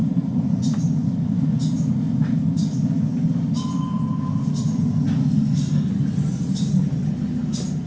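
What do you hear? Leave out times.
Steady low machinery rumble inside a ship's compartment.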